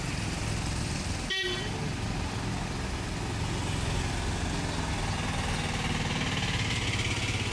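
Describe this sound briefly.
Idling and slow-moving road traffic, engines running steadily.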